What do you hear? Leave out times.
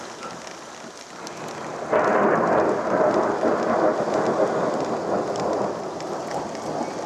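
Heavy rain falling steadily on a flooded street.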